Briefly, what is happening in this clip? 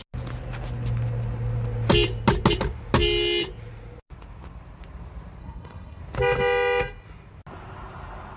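Horns of several Japanese cars, a Honda and a Toyota among them, sounded one car after another.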